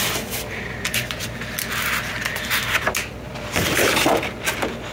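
Sheets of double-sided patterned scrapbook paper being turned over by hand: faint rustles and a few soft flicks as each page lifts and falls.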